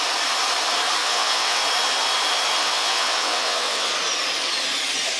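Evolution EVOMAG75 magnetic drill's motor running loud and steady while an annular cutter cuts 3/16-inch steel plate; near the end its pitch falls and it stops.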